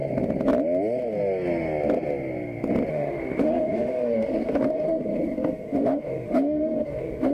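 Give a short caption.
Dirt bike engine heard from on board, revving up and down again and again under the throttle, with frequent knocks and rattles as the bike goes over rough ground.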